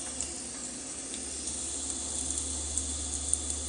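Diced onions frying in hot oil in a saucepan: a steady sizzling hiss with scattered small pops and crackles, more of them in the second half.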